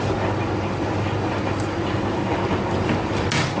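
A steady low kitchen hum with no other activity, then a single sharp knock near the end as a hand reaches to the metal roasting pan.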